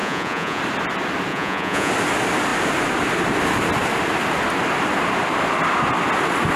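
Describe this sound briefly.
Gale-force bura wind buffeting the microphone in gusts, with rough waves slapping against a harbour pier.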